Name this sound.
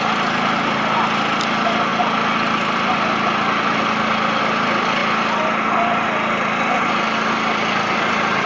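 engine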